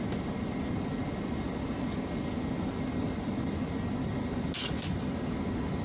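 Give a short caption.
Scania G460 truck's 13-litre inline-six diesel running at low speed, heard from inside the cab as a steady low rumble while the truck creeps forward.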